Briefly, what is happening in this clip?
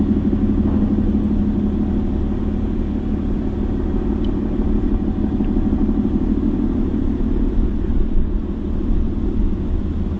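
Steady low rumble of the cargo ship's diesel machinery running as it comes in to berth, swelling a little a few times.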